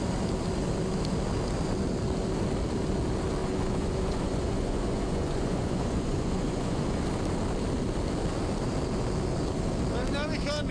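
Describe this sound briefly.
Suzuki Hayabusa inline-four engine running steadily at speed in sixth gear, its note echoing off the tunnel walls, with wind rush around the bike.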